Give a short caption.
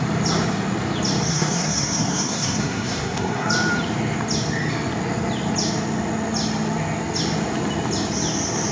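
Forest ambience.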